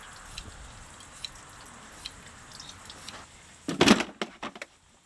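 A large, wet fish dropped into a plastic cooler, landing with one heavy thud about three and a half seconds in, followed by a few smaller knocks as it settles.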